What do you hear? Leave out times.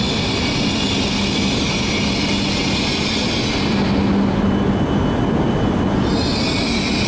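E5 series Shinkansen pulling into the station and slowing to a stop. It makes a steady rumble under a high whine that drops in pitch as the train slows.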